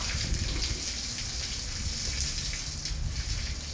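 Water spraying from a hose and splashing onto a wet concrete floor: a steady hiss of spray and spatter.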